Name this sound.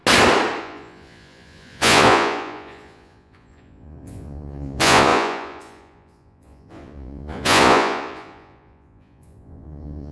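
gunshot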